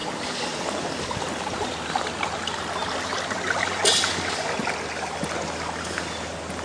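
Shoes stepping on an asphalt road over a faint, steady wash of running water, with a short rustle about four seconds in.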